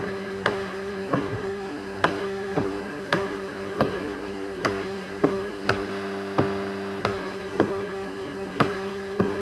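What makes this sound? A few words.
electrical hum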